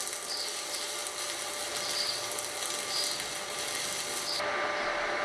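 Stick-welding arc from a 2.5 mm E6013 electrode on a Smarter StarArc 200M inverter set to 50 amps, crackling and hissing steadily, then breaking off about four and a half seconds in, leaving a steady hum. The current is too low for the 3 mm angle iron being welded.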